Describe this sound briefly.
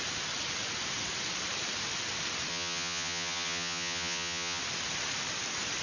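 A waterfall's streams cascading down steep rock faces: a steady, even, hissing rush of falling and splashing water.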